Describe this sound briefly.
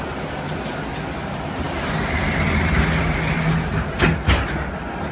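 Steady hum inside an airport people-mover tram car standing at a station.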